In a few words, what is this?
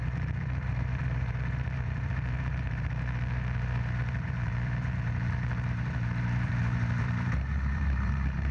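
kart engine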